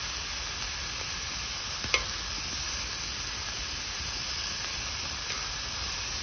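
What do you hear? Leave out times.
Beef strips and vegetables sizzling on a griddle pan over a portable gas stove.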